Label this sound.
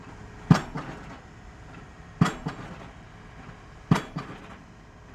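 pile driver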